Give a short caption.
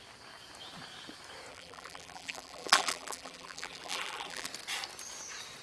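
Scattered scrapes and light knocks of a knife working at the mouth of a bamboo cooking tube.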